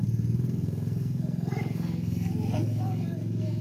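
An engine running steadily at idle close by, with faint voices in the background.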